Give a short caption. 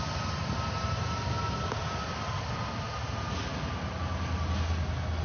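Norfolk Southern freight train running by.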